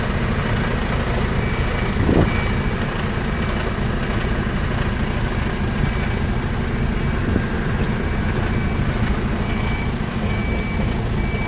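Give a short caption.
Truck's diesel engine running with a steady low rumble while a reversing alarm beeps on and off in a high, evenly repeating tone.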